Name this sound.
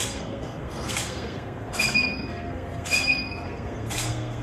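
camera shutter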